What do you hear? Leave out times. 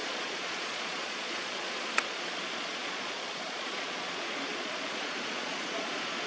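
Steady outdoor rushing hiss.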